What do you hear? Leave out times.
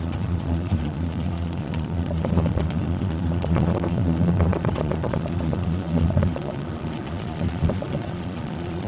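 A car driving in steady rain: rain striking the car and wet-road noise make a continuous low rumble, with many short sharp taps scattered through it.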